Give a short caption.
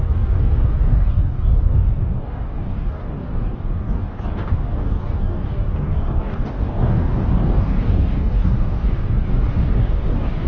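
Wind buffeting a helmet-mounted action camera on a moving bicycle, a steady low rumble. A vehicle passes on the adjacent road.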